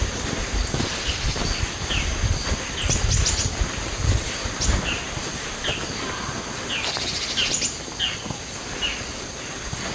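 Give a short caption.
Forest ambience of small birds giving short, scattered chirps over a steady high insect drone, with two brief buzzing trills.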